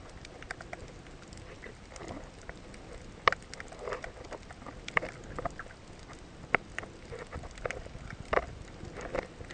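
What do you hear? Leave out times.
Muffled underwater ambience heard through a submerged camera: a low, steady water rumble with irregular clicks and pops scattered throughout.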